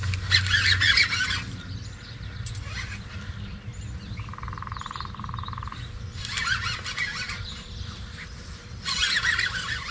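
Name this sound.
fishing reel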